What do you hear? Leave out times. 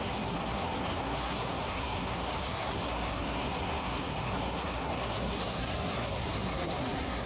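Steady rush of churning water in a river rapids ride channel, with faint voices.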